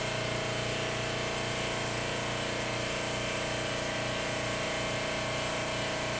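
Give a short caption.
Harbor Freight double-action, suction-feed airbrush spraying paint with a steady hiss of air, over the constant hum of a running air compressor.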